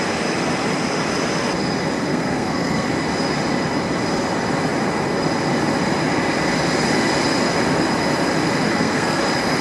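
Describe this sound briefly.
Jet aircraft engines running on a flight line: a steady rushing noise with several high, steady turbine whines.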